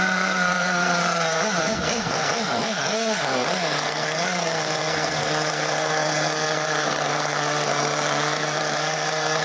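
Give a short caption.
SH .21 two-stroke nitro glow engine of a 1/8-scale RC buggy running.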